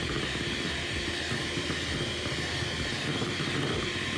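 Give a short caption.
Electric hand mixer running, its beaters whipping mascarpone, cream cheese and powdered sugar in a plastic bowl.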